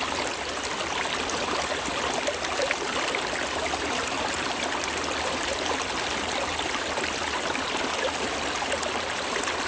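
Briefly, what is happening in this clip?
Shallow, partly iced-over meltwater stream running over rocks: a steady rush and trickle of water.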